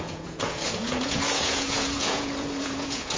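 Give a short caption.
Gift wrapping paper being crinkled and torn off a boxed present: irregular crackles and rips.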